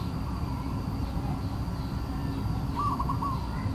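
A bird's short call of a few quick notes, heard at the very start and again about three seconds in, over a steady low rumble.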